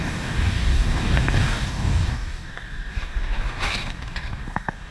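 A rigid inflatable boat running fast over the sea, with wind buffeting the microphone over the rush of water and the outboard. The rumble eases about two and a half seconds in, and a few light knocks follow near the end.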